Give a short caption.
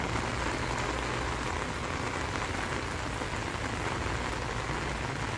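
Steady, heavy rain falling and pattering on surfaces.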